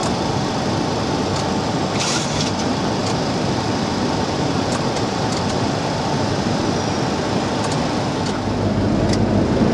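Steady rush of airflow and jet engine noise in a Boeing 737-300's cockpit on approach, with occasional faint clicks. A deeper rumble swells in about eight and a half seconds in.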